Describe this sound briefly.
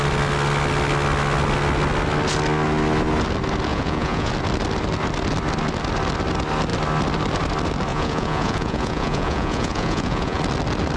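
Airboat's engine and propeller running at speed, a loud steady drone under rushing wind on the microphone.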